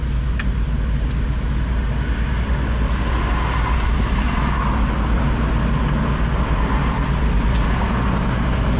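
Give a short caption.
A car driving along.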